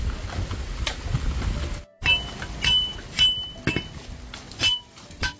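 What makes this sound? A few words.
hammer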